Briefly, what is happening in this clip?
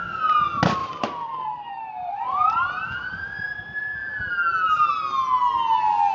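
Fire engine siren wailing: a quick rise.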